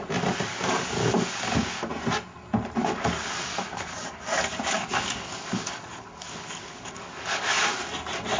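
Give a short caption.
Packaging being handled while unboxing: irregular rustling and rubbing with scattered knocks and clicks.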